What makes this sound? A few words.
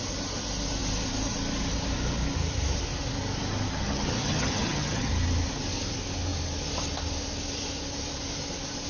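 spray gun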